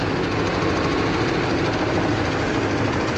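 Steady engine and road noise of a Suzuki taxi, heard from inside its cabin while it drives along.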